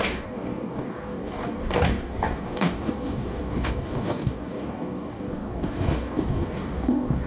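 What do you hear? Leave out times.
A utility knife slitting the packing tape on a cardboard box and the cardboard flaps being pulled open, heard as a series of short scraping and tearing noises with a steady hum underneath.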